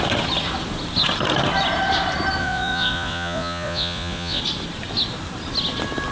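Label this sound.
bird, rake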